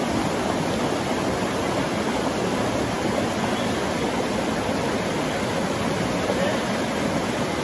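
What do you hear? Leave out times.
Stream water rushing over rock rapids at a small waterfall.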